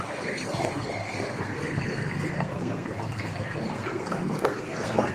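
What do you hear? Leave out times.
Water sloshing and trickling in a wooden gold pan as it is swirled and dipped in shallow river water, washing the gravel down to black sand.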